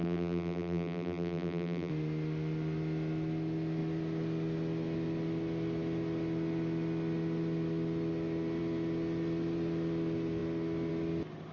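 Outboard motor on a small aluminium tinny running at a steady cruising speed: a loud, even hum holding one pitch, which stops abruptly shortly before the end.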